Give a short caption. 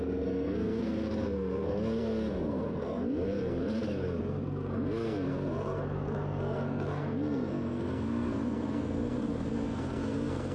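2018 KTM 250 XC two-stroke dirt-bike engine running under way, its revs rising and falling with the throttle.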